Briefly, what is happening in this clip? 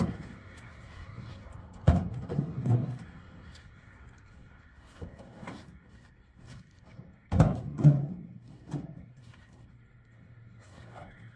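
Hollow concrete blocks knocking and clunking as they are lifted off a pickup's metal bed and set down on concrete, in scattered single and double knocks.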